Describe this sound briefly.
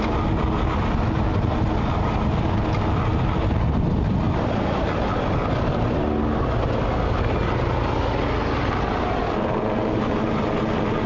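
The twin outboard engines of an RNLI Atlantic class inshore lifeboat running at speed, mixed with wind and spray noise on the boat-mounted camera.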